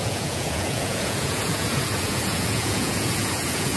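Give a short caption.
Waterfall pouring over a stone wall and splashing onto the rocks below: a steady rush of falling water.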